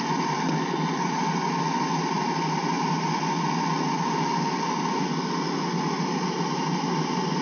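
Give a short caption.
Wet/dry shop vacuum running steadily with its hose fitted to an open copper water line, drawing the water out before the joint is soldered.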